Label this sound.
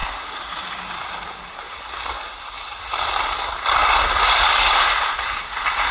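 skis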